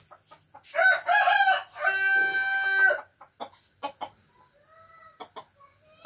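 Rooster crowing once, about two seconds long: a wavering opening, then a long held final note. Short clucks follow.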